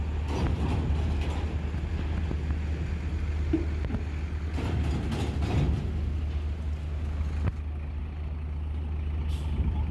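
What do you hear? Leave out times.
Diesel coach bus running in low gear as it drives slowly up a ferry's steel loading ramp, a steady low engine rumble throughout, with a few short hisses of air brakes along the way.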